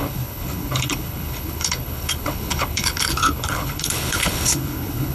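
Light metallic clicks and taps of brass lock levers being handled and lifted out of a lever-type safety deposit box lock, with a quick run of sharper clicks about three to four and a half seconds in.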